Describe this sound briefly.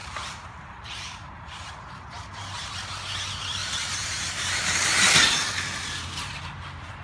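Kyosho Inferno MP9e electric 1/8-scale four-wheel-drive RC buggy driving laps on a dirt track.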